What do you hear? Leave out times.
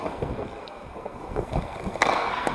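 Roller hockey play on a sport-court floor: a steady rumble of skate wheels rolling on the plastic tiles, with scattered sharp clacks of sticks and puck.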